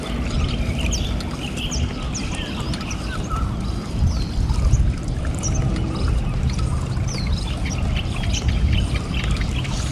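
Small birds chirping, with short high calls that sweep downward, scattered every second or so over a steady low rumble of outdoor background noise.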